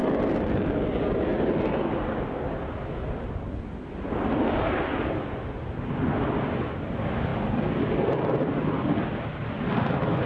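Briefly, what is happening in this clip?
Jet noise from a Su-30MKM fighter's twin AL-31FP afterburning turbofans, heard from the ground as the aircraft manoeuvres overhead. The noise is loud and steady.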